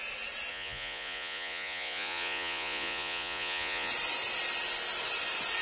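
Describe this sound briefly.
Handheld electric paddle mixer stirring backing plaster in a plastic bucket.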